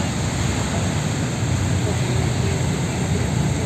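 Steady low drone of river tour-boat engines, with wind and water noise over it.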